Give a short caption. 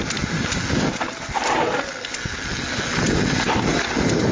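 Ride noise from a YT Capra enduro mountain bike descending a dirt forest trail: wind rushing over the camera microphone, tyres running on the dirt, and the bike clattering over bumps in irregular bursts.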